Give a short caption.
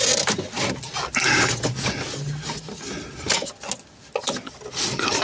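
Gloved hands working in a cramped engine bay, rubbing and squeaking against rubber hoses, with irregular clicks and light knocks of parts and tools.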